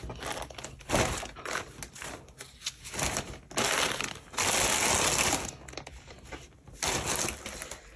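A thin clear plastic bag crinkling in a string of irregular bursts as it is handled with balls of yarn inside. The longest and loudest burst comes about three and a half to five and a half seconds in.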